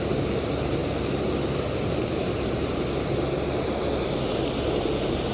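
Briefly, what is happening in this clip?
A small creek spilling over a low cascade of logs and brush into a pool: a steady rush of moving water.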